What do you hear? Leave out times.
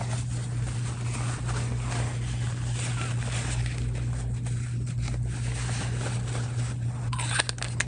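Small handling noises of a fountain pen being taken apart and its nib wiped in a paper tissue: light clicks and taps with bursts of tissue crinkling.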